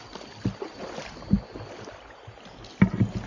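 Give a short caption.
Boots splashing step after step through a shallow, rocky stream as a hiker wades along it, over the rush of running water, with several louder splashing footfalls.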